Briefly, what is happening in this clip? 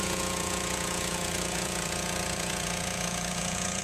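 Hot air balloon inflator fans, driven by small gasoline engines, running steadily as they blow cold air into the envelopes.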